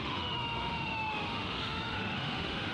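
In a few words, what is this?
siren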